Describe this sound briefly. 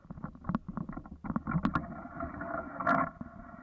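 Wind buffeting the microphone of an action camera.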